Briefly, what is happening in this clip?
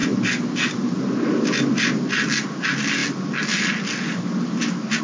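Stainless steel double-edge safety razor (Razorock Lupo fitted with a Gillette 7 o'clock Super Platinum blade) cutting stubble through shaving lather.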